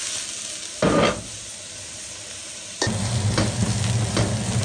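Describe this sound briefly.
Diced carrots stir-frying in hot oil in a nonstick wok: a steady sizzle with light, regular spatula taps.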